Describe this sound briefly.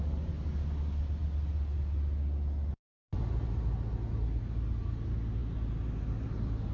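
Steady, loud drone of a light propeller plane's engine heard from inside the cabin. It comes as several back-to-back clips, each cut off abruptly with a brief silence between them.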